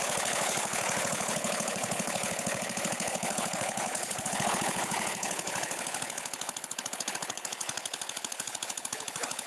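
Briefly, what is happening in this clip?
Sears Suburban garden tractor engine running with a fast, even chatter while the tractor works its front blade, pushing dirt back into a trench.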